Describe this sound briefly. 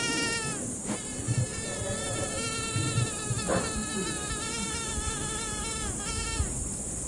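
A mosquito whining in flight close by.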